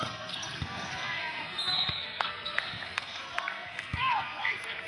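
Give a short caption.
Basketball game play on a hardwood gym floor: a ball dribbling and bouncing in repeated thuds, mixed with players' and spectators' indistinct voices in a large hall.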